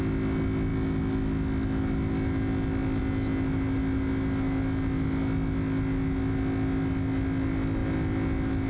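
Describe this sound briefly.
Jet airliner cabin noise during the climb after takeoff: the engines' steady drone, with a strong low hum and a fainter high whine over a rushing noise.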